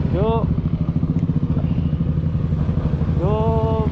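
Suzuki Gixxer 155's single-cylinder engine running at a steady cruise under the rider, a dense, even low pulsing with no rise or fall in revs. A short spoken word cuts in twice, about half a second in and near the end.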